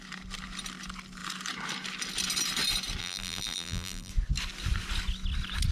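Rustling, crinkling and light clicks of small items and packaging being handled by hand, with a burst of crinkling in the middle.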